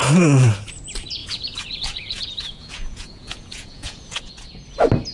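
A short voice-like call falling in pitch, then a run of sharp clicks, about four a second and louder near the end, over faint high bird-like chirping.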